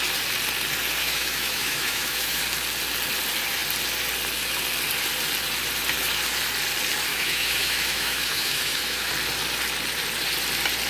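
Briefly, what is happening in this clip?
Sliced bitter melon, onions and tomatoes frying in oil in a pan: a steady sizzling hiss, stirred now and then with a wooden spatula.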